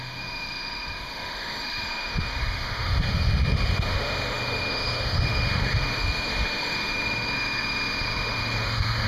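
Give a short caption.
Electric RC helicopter, a Mikado Logo 600 SE, flying in close and hovering: a steady high whine from the motor and drivetrain over the rotor's whoosh, growing louder as it comes near.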